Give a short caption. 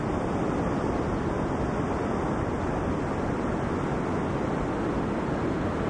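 Heavy storm surf: large waves breaking, heard as a continuous, even rush of surf with no single distinct crash.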